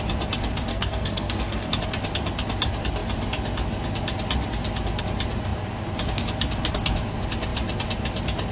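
A computer keyboard's F8 key tapped rapidly and repeatedly, about five clicks a second with a short pause just past halfway, to call up the boot menu during the PC's startup. A steady low hum runs underneath.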